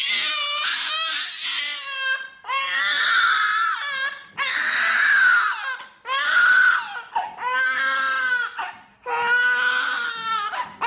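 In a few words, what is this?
baby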